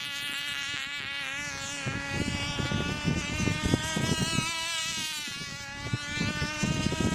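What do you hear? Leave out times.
Small model aircraft engine on a control line speed model, running flat out with a high-pitched whine.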